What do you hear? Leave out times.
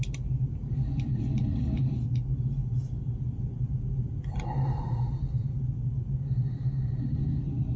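Light clicks and scrapes of a steel caliper's jaws sliding and closing on a brass rifle case.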